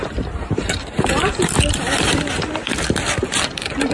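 Footsteps of a hiker walking on a dirt forest trail, an uneven run of soft knocks and clicks, with a sharper click about two and a half seconds in.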